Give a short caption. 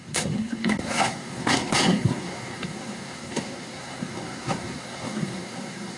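Metal knocking and clanking as an old power-cutter housing is handled and taken apart.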